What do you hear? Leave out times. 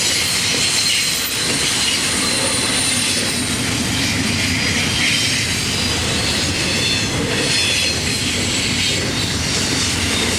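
Florida East Coast Railway intermodal freight train's double-stack well cars rolling past, steel wheels rumbling on the rails. High-pitched wheel squeal rises and fades again and again over the rolling noise.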